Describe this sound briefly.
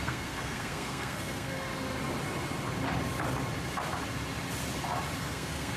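Sawmill edger line running: a steady, loud machinery din with scattered knocks and clatters.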